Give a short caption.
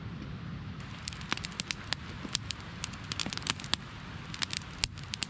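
Wood campfire crackling.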